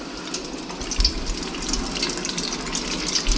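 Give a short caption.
Battered cobia nuggets deep-frying in oil at about 350°F: a steady bubbling sizzle with many small crackling pops that grows louder as more pieces go in. The lively bubbling shows the oil is hot enough.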